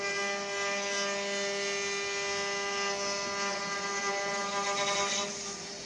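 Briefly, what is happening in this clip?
Multi-spindle CNC wood carving machine running, its router spindles whining at a steady pitch while the cutters carve the rotating wooden blanks with a dense hiss.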